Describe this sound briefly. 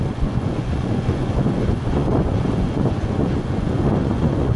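Wind buffeting the phone's microphone on a moving motorcycle, with the motorcycle's engine running steadily underneath.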